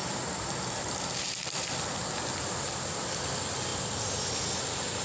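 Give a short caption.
Shallow river running over stones, a steady rushing hiss, with two brief louder bursts of noise.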